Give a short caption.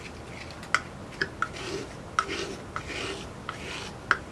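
Metal palette knife scraping and tapping on a wooden palette as oil paint is mixed: scattered sharp clicks with a few short scrapes, irregularly spaced.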